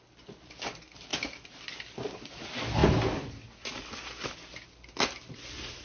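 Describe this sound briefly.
Bubble wrap and plastic packaging rustling and crinkling as a black steel nerf bar bracket is unwrapped.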